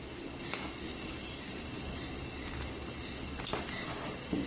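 Small sharp plastic clicks as a Redmi 2 handset's housing is pried open with a thin tool, the clearest about three and a half seconds in, over a steady high-pitched whine.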